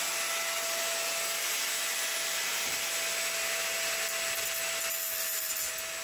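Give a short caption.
Angle grinder running and cutting into a pushchair's metal tube frame: a steady high motor whine over harsh grinding noise. It eases off briefly a few times.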